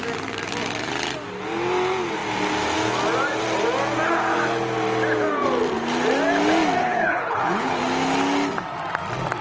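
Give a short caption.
Demolition derby car engines revving hard and dropping back again and again.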